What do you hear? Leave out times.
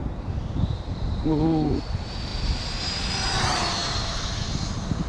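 Arrma Typhon V4 RC car speeding past at full throttle on 6S with a 24-tooth pinion, its brushless motor and drivetrain making a high whine.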